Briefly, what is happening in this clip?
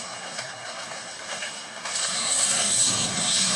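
Two GE GEVO diesel locomotives running light past, their V12 diesel engines droning.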